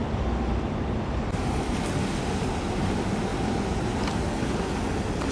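Steady wind rumbling on the microphone over the wash of open harbour water. The hiss turns brighter a little under one and a half seconds in.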